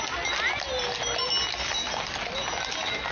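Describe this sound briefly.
Hooves of many horses walking on a paved street, a dense, overlapping clip-clop.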